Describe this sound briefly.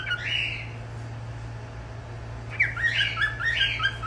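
Lutino cockatiel singing.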